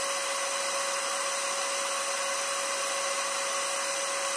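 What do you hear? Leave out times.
A small electric motor running with a steady whine that holds one pitch.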